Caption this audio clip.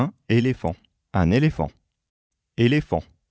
Speech > Solo speech
Elephant pronounced in French
Saying "Elephant" in french. Two firest take is saying "an elephant" 3rd one is just "elephant". Spoken into a Shure SM57 with a A2WS, recorded in a Tascam FR-AV2. Used Audacity to trim.
FR-AV2, Tascam